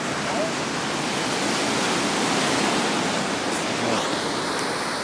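Ocean surf breaking and washing up on a sandy beach: a steady, even rushing.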